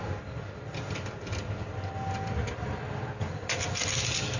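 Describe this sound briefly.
Steel tape measure being handled against a metal machine vise: a few light clicks.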